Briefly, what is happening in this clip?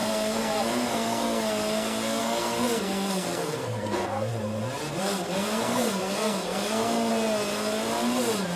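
Rally car engine heard from inside the cockpit at full throttle, rising in pitch through each gear and dropping at each shift or lift, again and again.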